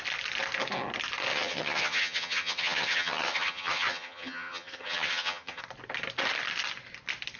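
Plastic snack packet crinkling and crackling as it is twisted and tugged at with both hands, a bag that resists opening. A brief strained vocal sound comes about halfway through.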